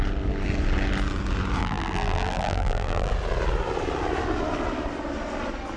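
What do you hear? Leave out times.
UH-60 Black Hawk helicopter making a high-speed pass: heavy rotor noise and the whine of its twin turboshaft engines.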